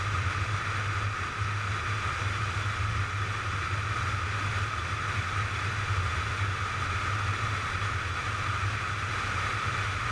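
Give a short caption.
McLaren 570GT cruising steadily at highway speed, heard from onboard: a constant low drone with road and wind noise that stays even throughout.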